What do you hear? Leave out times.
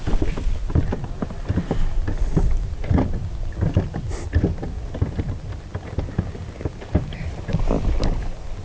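Small boat on light chop.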